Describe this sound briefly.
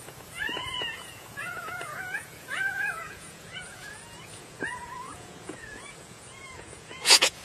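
Coyote yips and whines.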